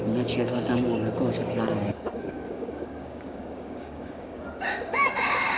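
A rooster crowing once near the end: a single loud call about a second and a half long.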